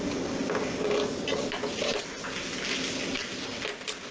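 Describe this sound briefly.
Metal clinks and knocks of a sinker mould and pliers being handled on a stone floor.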